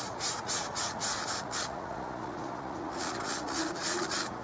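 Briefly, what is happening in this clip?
Flat paintbrush scrubbing oil paint onto canvas.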